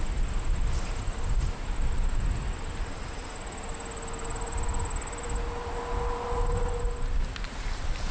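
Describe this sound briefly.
Wind buffeting the microphone, a gusty low rumble throughout.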